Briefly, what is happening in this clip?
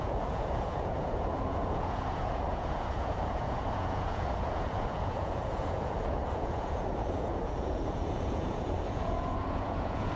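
BMW E92 M3's 4.0-litre V8 with Akrapovic exhaust running at high revs under full throttle on track. It sits largely under a steady, dense rumble of wind and road noise at speed.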